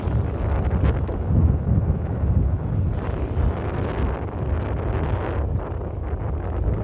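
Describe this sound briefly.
Wind buffeting the microphone of a camera on a moving vehicle, rising and falling in gusts over a steady low rumble of engine and road.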